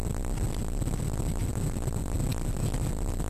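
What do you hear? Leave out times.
Car engine running, heard from inside a stripped, roll-caged cabin: a loud, heavy low rumble that overloads the microphone.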